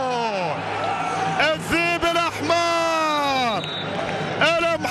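Arabic football commentator's drawn-out goal shout: a long held note that falls away about half a second in, followed by further excited shouted calls, each dropping in pitch.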